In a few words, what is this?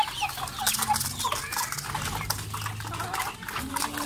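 chicken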